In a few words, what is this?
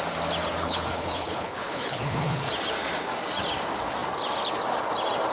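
outdoor ambience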